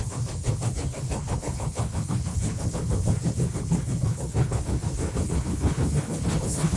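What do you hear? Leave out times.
Tram running: a steady low rumble with a dense, rapid rattle and hiss.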